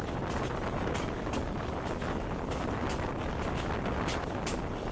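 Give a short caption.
BZmot diesel railcar running along jointed branch-line track, heard at the open side window: a loud, steady rumble of engine and wheels with wind rushing past, broken by frequent sharp clicks and knocks from the wheels on the rails.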